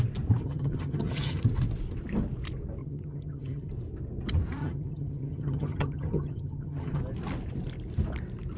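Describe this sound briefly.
Ambient sound aboard a small fishing boat on the water: a steady low rumble with many scattered knocks and clicks.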